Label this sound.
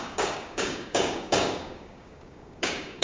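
knocking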